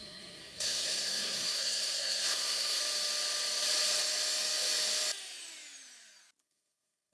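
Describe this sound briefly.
Electric hand mixer beating whole eggs in a glass bowl.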